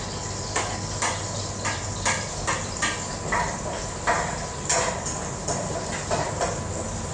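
Cooking utensil tapping and scraping against a plate and a wok in a string of light, irregular clinks, one or two a second.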